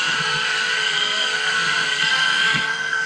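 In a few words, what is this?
drone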